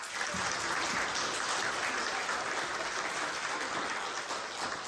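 Congregation applauding. The clapping swells in the first second and slowly thins out near the end.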